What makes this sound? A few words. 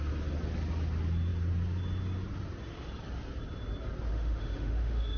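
engine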